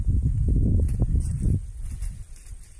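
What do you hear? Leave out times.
Outdoor rural ambience with a steady high-pitched hiss.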